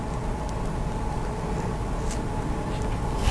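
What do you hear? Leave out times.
A steady low background rumble with a faint hum runs throughout.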